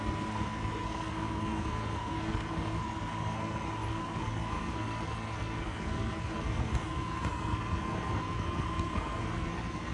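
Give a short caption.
Swaraj 855 tractor's three-cylinder diesel, turbocharged and with a modified fuel-injection pump, running steadily at high road speed, with a steady high whine over the engine note.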